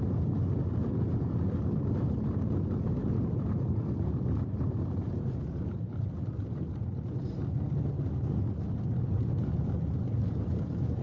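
Steady low rumble of a moving car heard from inside the cabin: engine and tyres running on a snow-covered road.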